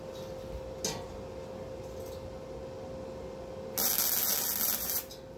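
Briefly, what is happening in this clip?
Flux-core wire welder laying short tack welds.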